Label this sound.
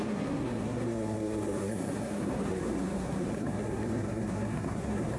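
boat engine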